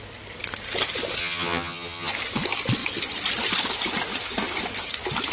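A hooked brown trout splashing at the water's surface as it is played in close to the bank, a busy run of splashes and drips starting about half a second in.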